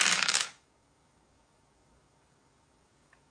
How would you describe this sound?
Sound effects > Objects / House appliances
Rolling 4 dice wooden floor
Rolling 4 dice on wooden floor repeatedly.
Boardgame, Dice, Rolling